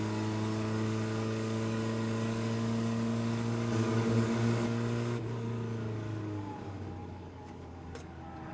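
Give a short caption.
Chevy LUV race truck's engine heard from inside the cab. It runs hard at high revs.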